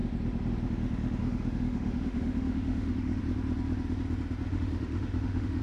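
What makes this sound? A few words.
motorcycle engine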